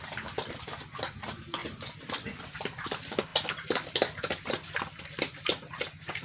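Pigs eating wet feed from shallow bowls: a dense run of quick, irregular smacking clicks from their mouths in the mash, several a second.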